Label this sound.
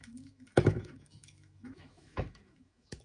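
milk frother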